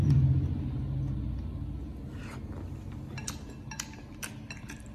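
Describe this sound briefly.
Close-up sounds of someone eating noodle soup: chewing, with many small clicks and clinks of wooden chopsticks and a metal spoon against a ceramic bowl.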